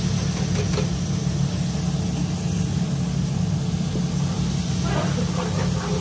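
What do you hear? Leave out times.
Drained rice frying in hot oil in an aluminium pot, sizzling steadily.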